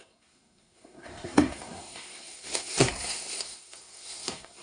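Rustling, crinkling handling noise with a few sharp knocks, after about a second of quiet.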